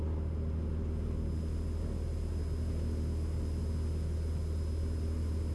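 Cessna 172's engine and propeller at full takeoff power during the takeoff roll, a steady drone with a strong low hum, heard inside the cockpit.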